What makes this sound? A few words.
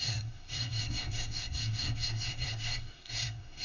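hand file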